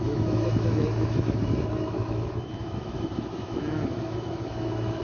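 Diesel engine of a JCB backhoe loader running steadily while the backhoe arm swings back from the trolley and lowers to dig. It gets a little quieter in the middle.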